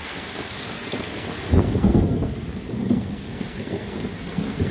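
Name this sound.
rain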